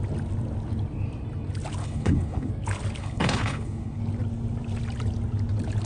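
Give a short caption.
Boat's outboard motor running steadily with a low hum.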